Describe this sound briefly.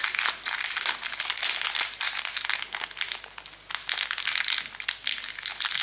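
A few knocks from handling.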